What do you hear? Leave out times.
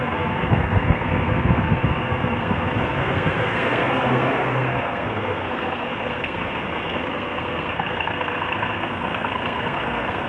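Tour bus driving along a mountain road, its engine and road noise heard from inside the cabin.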